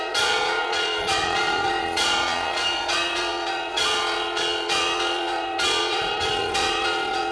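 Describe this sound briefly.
Church bells of an Orthodox chapel's bell gable rung by hand with ropes pulling their clappers.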